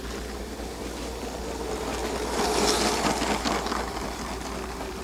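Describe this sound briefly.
Lego high-speed passenger train running laps on plastic track: the steady whir of its electric motor and wheels, swelling louder several times as the train passes close by.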